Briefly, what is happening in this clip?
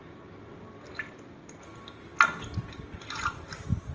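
Wooden dal churner mashing cooked lentils in a metal pot: irregular wet squelching and sloshing strokes, with sharp knocks of the wood against the pot.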